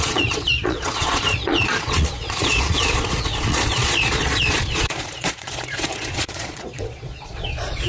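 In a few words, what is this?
chicken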